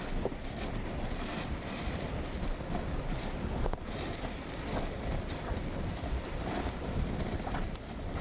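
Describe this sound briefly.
Dog sled gliding over snow: a steady rough rush of wind on the microphone and the runners on the trail.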